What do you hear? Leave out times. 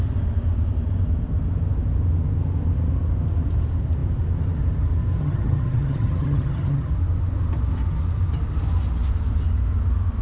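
Busy street traffic: scooter, motorbike and car engines running steadily in a dense rumble.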